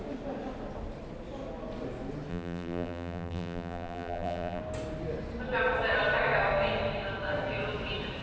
Poznan, main train station, western entrance - western entrance
not very busy place due to construction. travelers buying tickets, magazines, bottled water, coffee from vending machines. a homeless person trash talking at pigeons. the noise at the begging is the sound a ice cream freezer